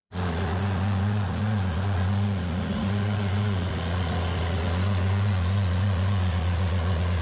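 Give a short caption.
Oliver 88 tractor's six-cylinder engine running steadily at high revs under load, pulling a weight-transfer sled.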